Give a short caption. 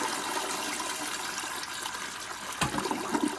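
Mansfield Summit toilet flushing.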